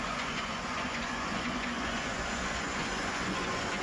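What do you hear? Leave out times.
Scratch-built O scale Burlington T2 Mallet model steam locomotive running along the track with its cars: a steady mechanical whir with faint light ticks of metal wheels on the rails.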